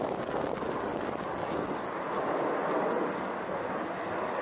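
Steady rushing roar of fighter jet engines from a formation of jets flying overhead, with no distinct whine or tone.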